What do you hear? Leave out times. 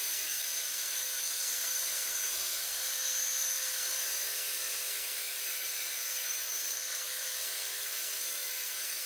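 Handheld mini grinder running continuously with a steady whine, cutting into a car headlight housing.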